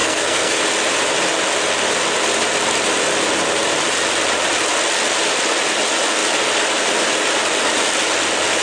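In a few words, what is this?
aircraft engine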